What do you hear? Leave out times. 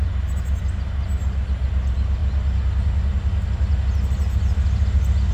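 Diesel freight train locomotives rumbling with a low, steady throb that grows gradually louder.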